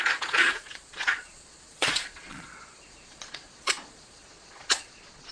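Freeze-dried meal pouch crinkling and tearing as its bottom corners are ripped open, followed by a few sharp snaps: one about two seconds in, then two more a second apart near the end.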